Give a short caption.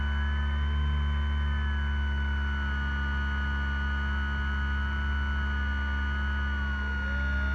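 RC model airplane's motor and propeller heard from a camera on board the plane, running at a constant throttle: a steady drone with a high whine on top. Fainter tones waver and glide up and down over it.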